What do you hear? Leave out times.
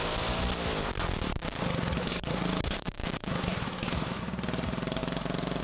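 Small single-cylinder go-kart engine, freshly rebuilt with its governor removed, running loud.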